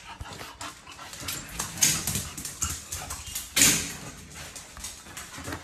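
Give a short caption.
American bully dogs whimpering close by, mixed with sharp knocks and crackles from an empty plastic water jug being handled.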